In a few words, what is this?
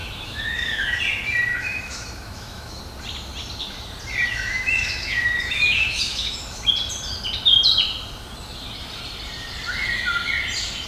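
songbird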